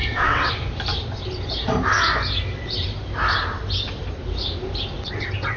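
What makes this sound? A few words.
bird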